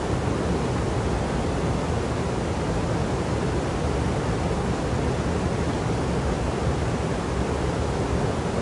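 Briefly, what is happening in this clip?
Water pouring over the stepped travertine cascades of Beaver Falls.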